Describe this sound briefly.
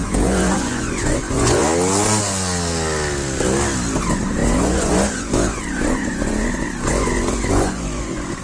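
Trials motorcycle engines revving, the throttle opened and closed again and again so the pitch rises and falls repeatedly, as the bikes pick their way up a rocky gully.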